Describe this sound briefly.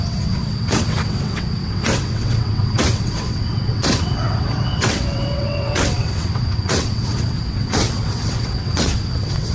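A steady high-pitched insect drone, like crickets in the weeds.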